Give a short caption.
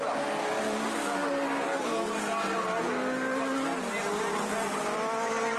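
Several four-cylinder autocross race cars running hard around a dirt track, their engines revving up and down through the gears as they pass, several pitches overlapping at once.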